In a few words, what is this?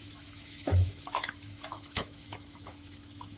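frying paste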